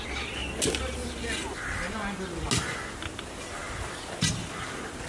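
A long metal digging bar driven down into hard red earth three times, one sharp strike about every two seconds, breaking up the soil to dig a pit.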